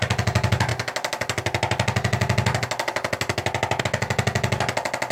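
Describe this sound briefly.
Handheld electric percussion adjusting instrument tapping rapidly and evenly against the upper back and neck.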